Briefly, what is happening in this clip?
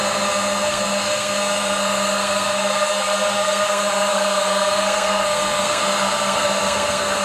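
Motor and propeller of a small radio-controlled aircraft whining at a steady pitch.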